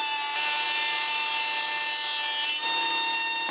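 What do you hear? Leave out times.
Woodworking machinery.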